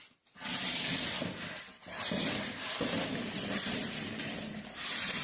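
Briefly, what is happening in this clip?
A dog barking and making other vocal sounds, in several short stretches broken by sudden cuts.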